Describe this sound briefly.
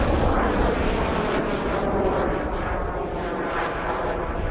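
Jet noise from a Northrop F-5E Tiger II's twin General Electric J85 turbojets as it flies a display pass overhead.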